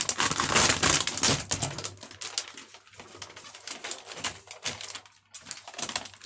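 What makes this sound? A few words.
plastic wrapping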